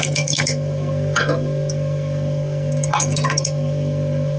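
Plastic ladle scooping and stirring thick adjika in an enamel pot: short wet clicks and taps in a cluster near the start, a single tap just after a second in, and another cluster about three seconds in, over a faint steady hum.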